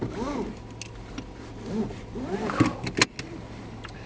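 Car cabin sound: a steady low hum of the car running, with a faint murmured voice twice and two sharp clicks near the end.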